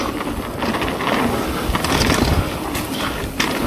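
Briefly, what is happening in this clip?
Mountain bike being ridden along a dirt trail: tyres rolling over the rough ground with the bike rattling and knocking irregularly over bumps.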